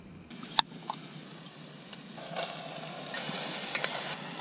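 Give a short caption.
Fish curry cooking in a steel pot on a gas canister stove: a steady sizzle and hiss, with sharp clinks and knocks of a knife and spoon on the pot and board.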